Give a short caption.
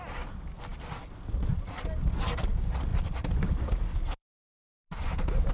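Mountain bike riding down a rough dirt and rock trail.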